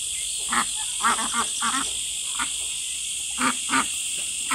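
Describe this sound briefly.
A flock of young ducks calling in short, scattered quacks, sometimes several in quick succession, over a steady high hiss.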